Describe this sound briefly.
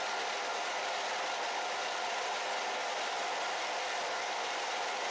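Metal lathe running while a 40 mm twist drill in its tailstock bores into a spinning metal bandsaw-mill track wheel: steady machine noise of the lathe and the drill cutting metal, with a steady whine held throughout.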